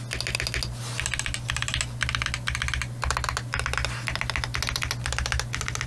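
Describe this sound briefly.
Fast, continuous typing on a KBD8X Mk II tenkeyless custom mechanical keyboard with lubed Alpaca linear switches, a brass plate and GMK keycaps: dense runs of key clacks.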